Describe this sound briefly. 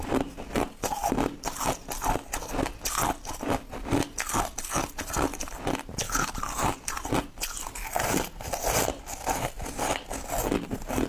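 Purple foam ice being bitten and chewed up close to the microphone.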